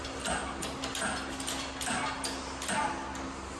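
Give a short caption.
A shop engine hoist being handled.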